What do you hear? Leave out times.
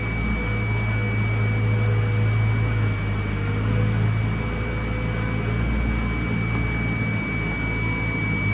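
Stratasys Objet260 Connex3 PolyJet 3D printer running: a steady hum of its fans and motors.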